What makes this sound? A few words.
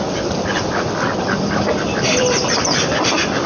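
duck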